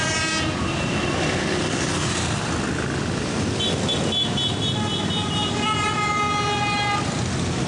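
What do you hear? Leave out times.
A column of big cruiser and touring motorcycles rumbles past in street traffic.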